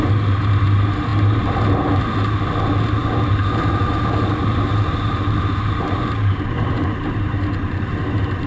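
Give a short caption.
Zenair CH 701 light aircraft's engine and propeller running steadily on the ground.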